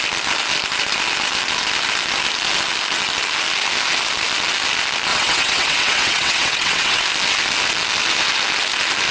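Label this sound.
firecracker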